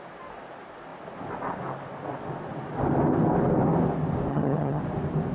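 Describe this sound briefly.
Thunder over steady rain.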